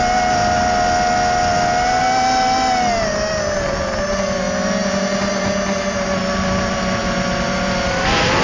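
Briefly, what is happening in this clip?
FPV racing mini quadcopter's brushless motors and propellers whining in flight, the pitch rising and falling with the throttle.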